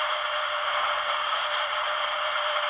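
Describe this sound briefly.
Hanrongda HRD-747 shortwave receiver's speaker playing the WWV time signal through a steady hiss.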